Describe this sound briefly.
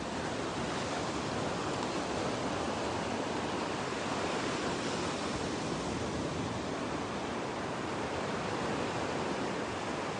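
Gulf of Mexico surf washing onto the beach: a steady hiss of breaking waves that swells and eases gently.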